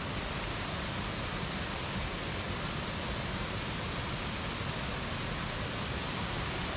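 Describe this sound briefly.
A woodland stream rushing over rocky cascades and small waterfalls, a loud, steady rush of water.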